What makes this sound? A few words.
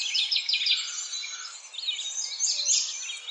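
birds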